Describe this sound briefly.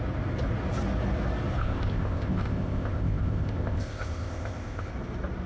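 Scania truck's diesel engine running under way with road noise: a steady low rumble, with a light regular ticking over it.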